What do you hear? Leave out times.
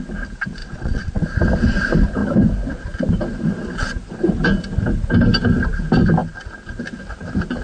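Boat under way.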